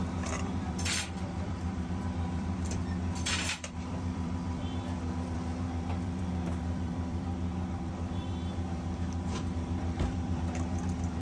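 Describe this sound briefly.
A steady low machine hum with scattered clinks of steel spoons and tongs against stainless-steel bowls and trays.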